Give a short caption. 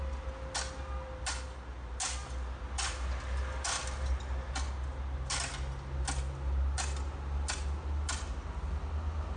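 Irregular sharp clicks and knocks of a hand tool scraping and striking gravel and debris during yard clean-up, over a steady low rumble.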